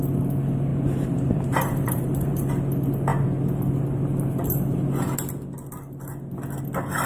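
Plastic balls knocking and rattling in a metal muffin tin as a husky noses and mouths at them to reach the treats hidden underneath: scattered clinks and knocks, with a louder clatter near the end. A steady low hum runs underneath.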